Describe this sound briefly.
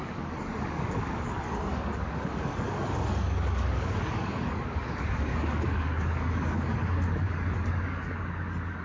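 Road traffic going by.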